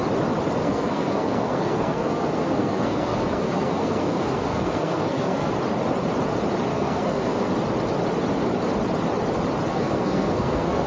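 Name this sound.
rushing noise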